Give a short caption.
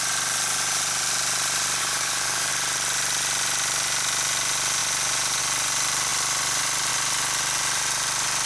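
Rotakt walk-behind rotary tiller's engine running steadily as its tines churn through the soil.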